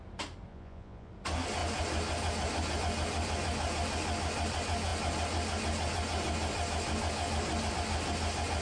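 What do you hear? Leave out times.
Turbocharged EFI air-cooled VW flat-four being cranked over on the starter without firing, to prime the oil system and check for oil leaks. Two long cranking runs with a short pause between, after a couple of clicks.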